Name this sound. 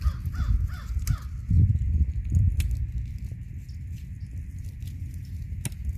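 bird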